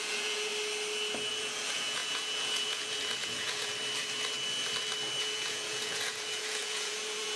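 Novete handheld wet-and-dry vacuum running at a steady pitch with an even motor whine while sucking up Cheerios from a tabletop. Scattered small clicks come as the cereal pieces are drawn in, with one knock about a second in.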